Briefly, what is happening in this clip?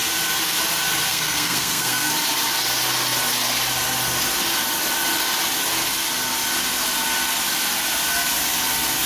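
iRobot Roomba s9 robot vacuum running as it drives across a hardwood floor: a steady motor hum with a high, steady whine.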